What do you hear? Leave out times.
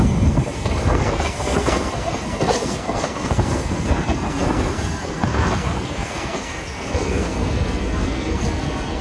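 Mumbai suburban local electric train running at speed, heard from its open doorway.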